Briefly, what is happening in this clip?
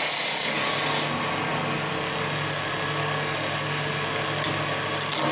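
Spindle roughing gouge cutting a spinning wood blank on a lathe, rounding it: a loud, noisy rush of shavings in long passes with short breaks between them, over the steady hum of the running lathe.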